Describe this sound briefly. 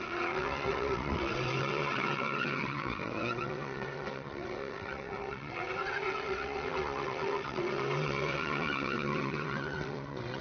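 A pickup truck spinning donuts: its engine held at high revs that bounce up and down in steps while the tyres squeal and scrub on the pavement.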